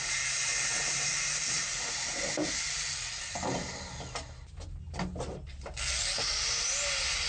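Angle grinder with a sanding disc running against the steel handle bar of a bench vise, sanding and polishing it. Two knocks come about two and three seconds in, and the hiss drops away for about a second and a half near the middle, with a few clicks, before the grinder runs on.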